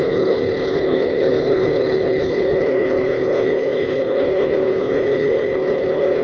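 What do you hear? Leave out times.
Sevylor 12V dual-cylinder high-pressure electric air pump running steadily, inflating an inflatable kayak's side tube in its first, high-volume stage. A constant motor hum with a steady high whine over it.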